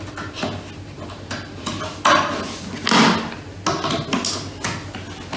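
Hand screwdriver tightening a screw into a chipboard flat-pack drawer panel, with scattered clicks and knocks from the tool and panel. The loudest knock comes about three seconds in, followed by several lighter ticks.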